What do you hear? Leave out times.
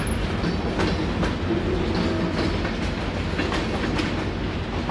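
Long freight train of auto-rack cars and boxcars rolling slowly through a grade crossing.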